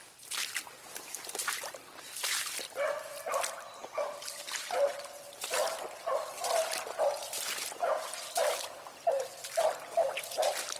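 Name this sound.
dog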